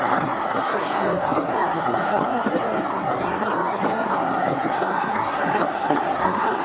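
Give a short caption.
Steady wind rushing over the microphone mixed with road and traffic noise, heard from the upper deck of a double-decker bus moving at speed across a bridge.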